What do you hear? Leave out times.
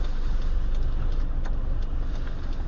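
Steady road and engine rumble heard from inside a moving car, with several short sharp knocks.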